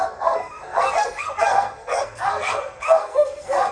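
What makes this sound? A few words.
dog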